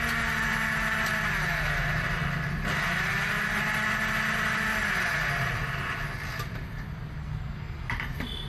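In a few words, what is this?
blender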